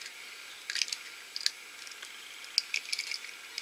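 A Hatchimals CollEGGtibles toy egg shell being cracked and pulled apart by fingers: faint scattered clicks and crackles of the thin shell breaking.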